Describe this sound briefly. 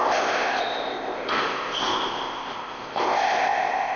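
Squash rally.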